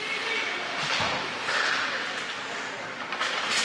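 Ice hockey play: skate blades scraping and carving on the rink ice, with stick and puck clacks, a thud against the boards about a second in, and sharp skate-stop hisses near the end.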